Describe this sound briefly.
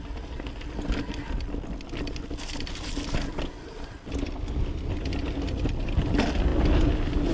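Mountain bike riding down a dirt trail: tyres rolling over rough ground, with the bike clattering and rattling over bumps and a deep steady rumble.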